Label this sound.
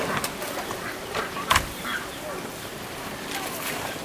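engine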